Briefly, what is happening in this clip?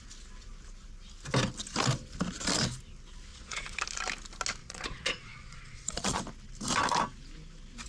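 Scattered clicks, clinks and knocks at irregular intervals, as of objects being handled, over a low background haze.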